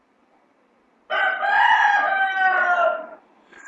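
An animal call in the background: one long call of about two seconds, coming in about a second in and sliding down in pitch at its end.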